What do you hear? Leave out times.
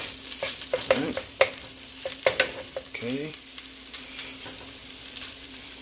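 Rice and beans sizzling in a frying pan as a utensil stirs them, scraping and clicking against the pan.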